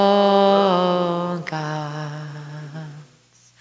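A woman's voice singing long, slow held notes into a microphone without clear words, stepping down in pitch twice before fading out about three seconds in, with no accompaniment heard.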